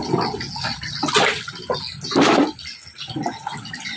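Water sloshing and splashing as chunks of fresh coconut meat are washed by hand in a basin of water. There are a few sharper wet knocks as washed pieces are dropped into a metal bucket, the loudest about two and a half seconds in.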